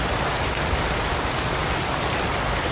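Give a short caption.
Steady, even rain falling, with now and then a sharper single drop tick.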